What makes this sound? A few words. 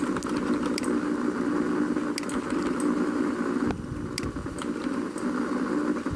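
computer mouse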